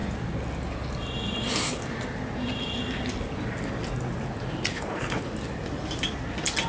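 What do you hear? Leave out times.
Close-up eating sounds of a person eating rice and fish curry by hand: wet chewing and lip-smacking in short, irregular clicks, with fingers mixing rice on a steel plate.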